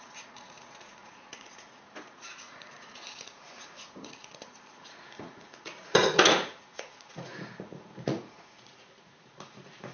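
Scissors snipping small pieces of white paper, with paper handling and light clicks on a wooden tabletop. A louder clatter comes about six seconds in.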